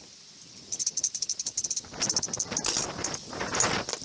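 Wooden coffee-table leg frame being handled and shifted against the table top: a run of quick light clicks, then louder knocks and rattles, the loudest about three seconds in and again just before the end.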